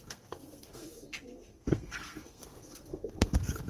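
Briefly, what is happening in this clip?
Domestic pigeons cooing over and over.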